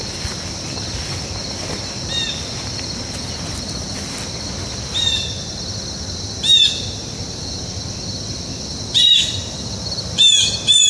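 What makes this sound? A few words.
bird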